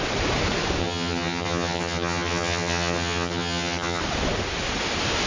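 Ocean surf breaking and washing up onto a sandy beach: a steady, continuous rush of churning water.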